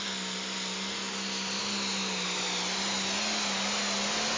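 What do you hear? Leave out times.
Turbocharged diesel engine of a Light Pro Stock pulling tractor running flat out under load as it drags the weight-transfer sled.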